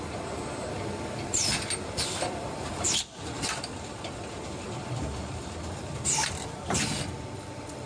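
Paper fork moulding machine running: its pneumatic cylinders let out short, sharp hisses that fall in pitch, mostly in pairs every two to three seconds, over a steady machine hum.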